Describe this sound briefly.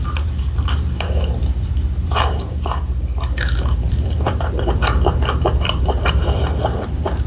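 Close-miked eating of crispy fried chicken: crunchy bites into the fried coating and chewing, heard as a run of irregular crackles and clicks.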